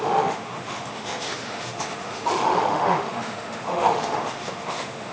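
Small dog growling in play while tugging at a toy, in three short bursts.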